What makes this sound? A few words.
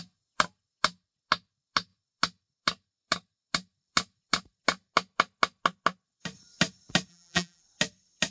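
knocking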